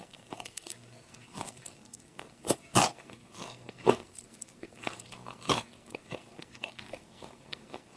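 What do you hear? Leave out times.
Crunchy bites and chewing through the crisp flour-and-starch breaded crust of home-fried chicken pieces.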